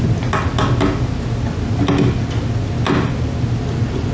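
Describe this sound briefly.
Six short sharp cracks and clicks from a wooden corner joint held by two pocket-hole screws as a clamp loads it down onto a bathroom scale.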